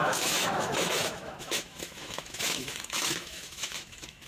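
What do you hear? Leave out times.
Thin clear plastic wrapping crinkling and rustling in a string of short, sharp crackles as a parcel is unwrapped by hand.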